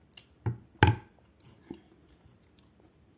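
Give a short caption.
Someone eating.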